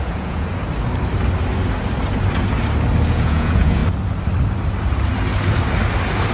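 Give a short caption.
Fast-flowing muddy floodwater rushing, a steady loud noise of moving water.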